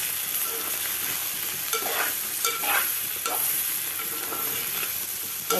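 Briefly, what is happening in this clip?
A metal spoon stirs and scrapes ivy gourd and peanuts frying in oil in a metal pan.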